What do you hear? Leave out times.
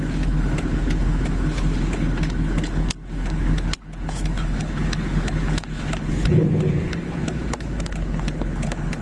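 Steady low cabin drone of a 2009 Mercedes-Benz SL63 AMG with its engine running, heard inside the car.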